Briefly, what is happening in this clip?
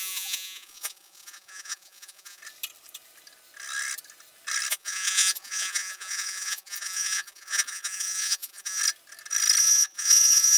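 A belt grinder runs steadily while a wooden hatchet handle is sanded against the belt, its motor hum holding under a rasping hiss.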